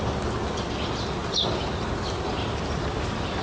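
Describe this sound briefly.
Steady environmental background hiss, with four short, high chirps spread through it.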